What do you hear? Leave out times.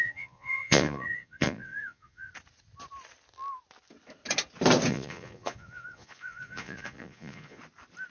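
Someone whistling a wandering tune, broken by several knocks and thunks as a canvas bag is handled at a pickup truck's cab and its door is shut.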